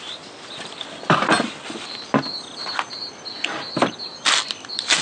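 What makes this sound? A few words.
bread knife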